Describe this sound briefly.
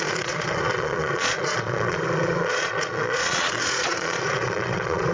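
Ford Mustang's exhaust repeatedly revved against the rev limiter, with rapid, loud popping and banging at the tailpipe, typical of a two-step launch control.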